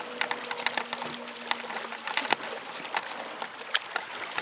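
Small waves lapping and slapping against the hull of a boat, in irregular sharp splashes over a steady watery noise. A faint steady hum underneath fades out about two seconds in.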